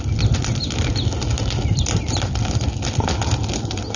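Dry grass and brush burning, crackling with many irregular sharp snaps and pops.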